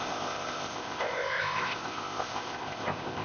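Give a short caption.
Wood-Mizer LT50 band sawmill and shop machinery running steadily, with boards knocking now and then.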